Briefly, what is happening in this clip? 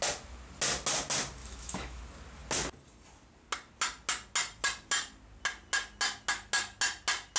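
Hand-tool work on the metal parts of an electric hand plane being reassembled. First come several loud knocks.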